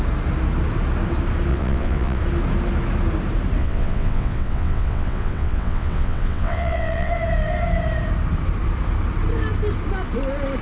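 Steady low rumble of city traffic, with a short held horn-like tone about six seconds in.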